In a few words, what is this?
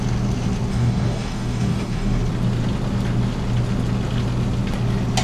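pizza pan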